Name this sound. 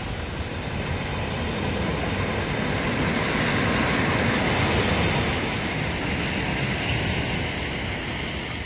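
waves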